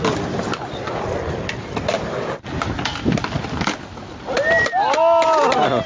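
Skateboard wheels rolling on concrete with sharp clacks of boards, then a person's voice calling out in long rising-and-falling tones near the end.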